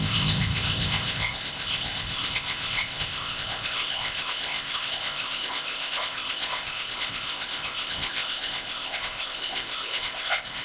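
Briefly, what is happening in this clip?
Coffee beans tumbling and rasping inside a hand-cranked wire-mesh drum roaster as it is turned, a steady dry rustle with fine rapid ticks.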